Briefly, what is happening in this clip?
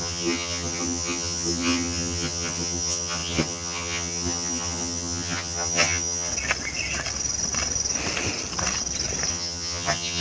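Insects, crickets by their sound, chirring in a steady high trill, with scattered footsteps and a few faint murmured voices.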